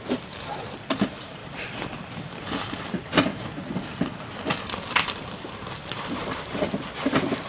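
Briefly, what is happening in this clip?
Plucked chicken singed over a gas stove burner: the flame hisses steadily while the skin and leftover feathers crackle and pop irregularly as they scorch.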